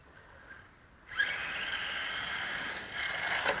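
About the first second is near silence, then a radio-controlled model car is heard running steadily as it drives across a dirt track.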